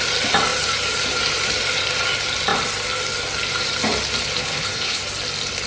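Sliced onions sizzling steadily in hot oil in a pressure cooker as they fry towards golden. A silicone spatula scrapes through them three times.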